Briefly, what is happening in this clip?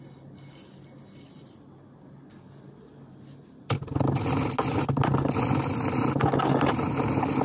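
Stone pestle grinding toasted cumin and coriander seeds in a black stone mortar.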